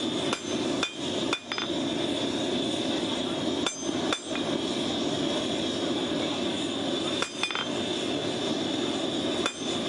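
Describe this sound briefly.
Hand hammer striking red-hot horseshoe-rasp steel on an anvil as it is drawn out into a blade: sharp, irregular blows in quick runs with short pauses, some leaving a brief ring. Under the blows runs the steady roar of the forge.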